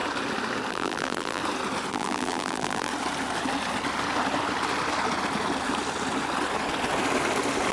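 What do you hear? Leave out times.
Small forest creek rushing and splashing over rocks in a steady wash of running water.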